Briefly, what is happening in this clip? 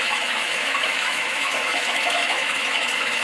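Test flush of a toilet fitted with a new Fluidmaster Performax flush valve repair kit.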